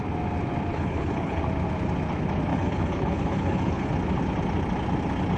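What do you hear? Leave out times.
On-board sound of a 2003 MCI D4500 coach bus, its Detroit Diesel Series 60 diesel engine running steadily.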